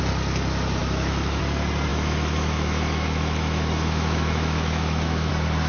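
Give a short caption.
Farm tractor engine running steadily under load, with a low, even note, as it drives a tractor-mounted mower cutting strawberry plants.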